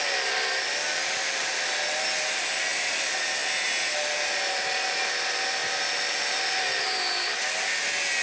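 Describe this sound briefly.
Angle grinder with an extra-thin cut-off disc cutting through a thick steel bar: a continuous loud, high whine over a hissing grind.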